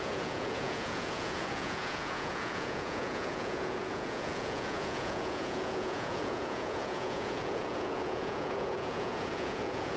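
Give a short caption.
Hurricane-force wind and driving rain: a loud, steady rushing noise.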